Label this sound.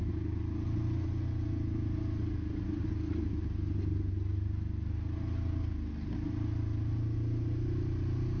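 UTV engine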